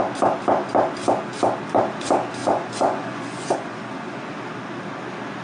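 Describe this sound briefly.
Kitchen knife chopping on a cutting board.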